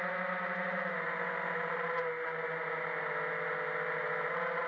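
FPV quadcopter's motors and propellers whining steadily, heard from the onboard camera; the pitch dips slightly about a second in and rises again near the end.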